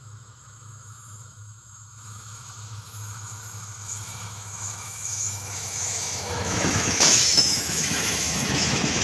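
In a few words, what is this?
freight train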